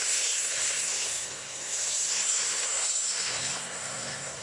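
Case IH super stock diesel pulling tractor at full power under load, its turbochargers giving a steady high whistle over a loud rushing exhaust. The sound fades away near the end as the pull finishes.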